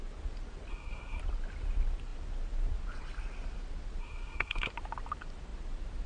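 Water lapping and splashing at the surface around floating divers, with a cluster of small splashes and drips about four and a half seconds in over a steady low rumble.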